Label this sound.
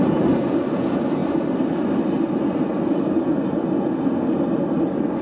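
gas forge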